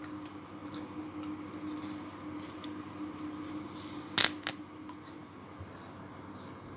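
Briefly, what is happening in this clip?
Bites into a frozen dishcloth.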